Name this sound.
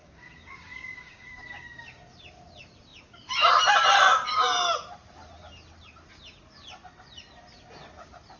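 rooster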